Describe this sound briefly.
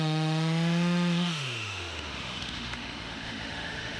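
Two-stroke chainsaw at full throttle crosscutting through a log, its pitch dipping and rising as the chain bogs under load.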